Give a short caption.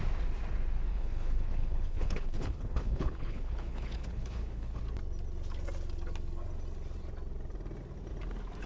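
4x4 driving slowly over a rough dirt track: a steady low engine and drivetrain rumble with knocks and rattles as it jolts over bumps.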